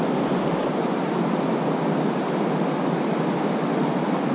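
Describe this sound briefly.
Fast creek water rushing steadily over riffles and rapids, heard close up while wading.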